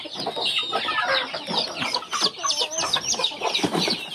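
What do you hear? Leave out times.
Chickens clucking and calling in a coop, over a constant, rapid run of short, high, falling peeps.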